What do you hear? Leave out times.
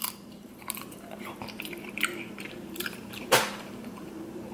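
Close-up eating sounds of king crab legs: teeth biting and cracking the hard shell, with repeated sharp clicks and crunches, wet chewing in between.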